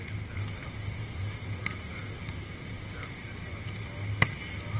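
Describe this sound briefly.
Wind rumbling on the microphone.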